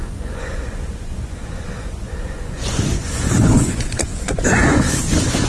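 Jacket rustling close to the microphone as the angler reaches over to his Lowrance fish finder, with two sharp clicks close together about four seconds in. A low wind rumble on the microphone runs underneath.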